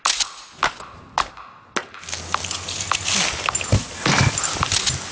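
A run of sharp cracks, about two a second, then a steady hiss with scattered clicks from about halfway in.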